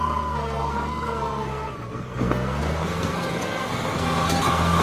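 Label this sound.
tractor engine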